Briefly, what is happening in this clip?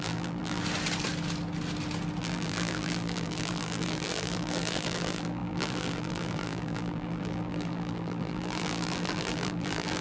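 Cooking paper crinkling and rustling in irregular bursts as it is folded and pressed into a bento box as a liner, over a faint steady hum.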